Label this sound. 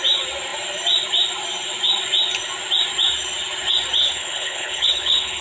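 chirping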